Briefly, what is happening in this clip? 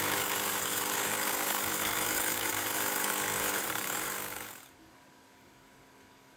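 Electric hammer drill boring into a wall, run in four bursts.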